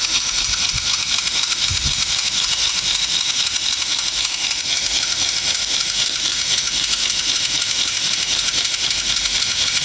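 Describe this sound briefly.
Hand-made 1-inch-scale live steam traction engine running on compressed air: rapid, even exhaust beats with a hiss, steady throughout.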